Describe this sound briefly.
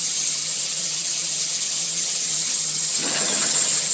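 Theisen & Bonitz Sprint collating machine running.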